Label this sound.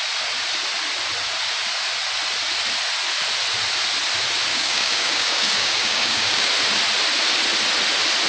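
cat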